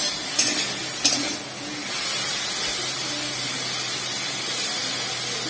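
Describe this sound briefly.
Chopped green amaranth frying in a metal kadai, with a steady sizzle.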